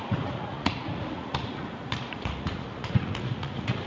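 Irregular sharp taps and thuds, about three a second, over a steady background hum in a large indoor sports hall, from running feet and balls striking the floor.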